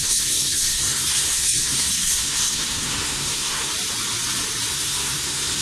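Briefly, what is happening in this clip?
Kitchen sink faucet running steadily, its stream of water splashing into the sink and over the wet cat's fur as hands work it through.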